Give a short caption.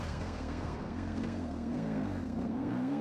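KTM dirt bike engine under way on a trail, revving up and down over and over as the throttle is worked.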